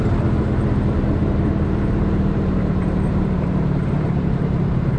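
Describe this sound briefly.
Yamaha Mio scooter ridden at road speed: a steady low engine rumble with road noise.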